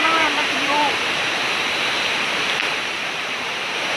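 Steady rushing of river water, an even hiss of flowing water, with one sharp click a little under three seconds in.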